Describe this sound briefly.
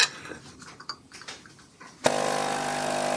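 A few sharp clicks and knocks.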